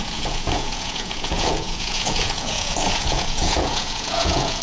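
A metal spatula stirring and scraping poha around a black iron kadhai in repeated strokes, over a light sizzle from the pan.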